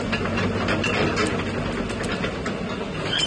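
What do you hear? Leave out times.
Caterpillar 312D excavator's diesel engine running steadily.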